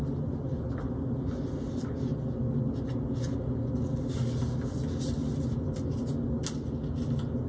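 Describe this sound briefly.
Steady low rumble of background noise, with a few faint light taps and rustles as lecture papers are set down on a wooden lectern and a paperback book is opened and its pages turned.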